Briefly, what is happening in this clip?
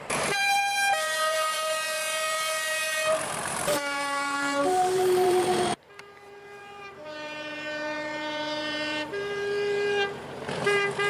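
British Rail Class 37 diesel locomotives' two-tone air horns sounding over and over in short and long blasts, alternating between a higher and a lower note, with the noise of the passing train between blasts. It is several separate horn sequences cut together.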